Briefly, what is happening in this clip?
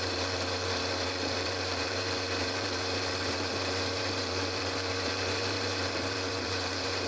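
The bike's motor running steadily at cruising speed.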